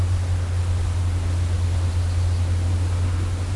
Linköping S, Schweden - Sweden, Stafsäter - bees in the forest
Inside a small forest part nearby the street. The sound of bees accompanied by some rare street traffic and the sound of a plane crossing the sky.
international soundmap - social ambiences and topographic field recordings
23 August 2013, 17:30